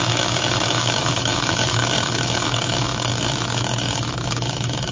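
Hand-spun caster wheel, a rubber-tyred wheel in a metal swivel bracket, whirring steadily on its bearing. The whir fades slowly as the wheel loses speed, and faint clicks come in near the end.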